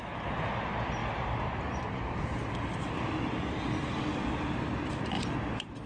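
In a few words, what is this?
traffic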